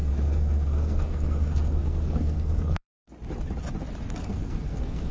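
Land Rover Defender's swapped-in Corvette LS3 6.2-litre V8 running under way, heard from inside the cabin as a deep, steady drone with road noise. The sound cuts out completely for a moment about two and a half seconds in, then the same engine drone returns.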